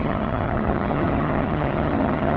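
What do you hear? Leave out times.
Airbus H225M Caracal helicopter running on the ground, its turbines and main rotor turning as it taxis.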